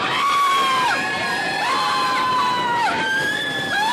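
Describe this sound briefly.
Roller coaster riders, children among them, screaming.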